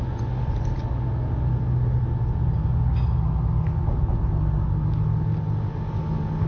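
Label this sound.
vehicle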